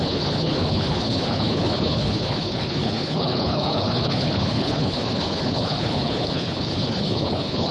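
Bumper cars running around an indoor rink: a steady, loud rushing din with no distinct collisions standing out.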